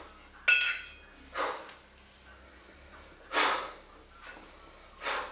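A kettlebell lifter's sharp, forceful breaths, four of them spaced about one and a half to two seconds apart, while holding two 16 kg kettlebells at the chest between jerks. About a second in comes one short metallic clink, the bells knocking together as they drop back into the rack.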